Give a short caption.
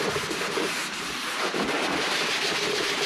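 Cloth rubbing briskly back and forth over a wood-grain laminated furniture panel, wiping it clean with a cleaning liquid.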